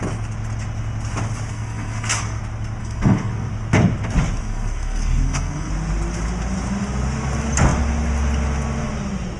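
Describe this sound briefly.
Rear-loader garbage truck's diesel engine idling, with thuds and bangs as bags are thrown into the hopper and a cart is tipped and knocked empty by the cart tipper.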